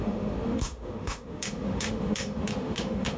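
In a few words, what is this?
hammer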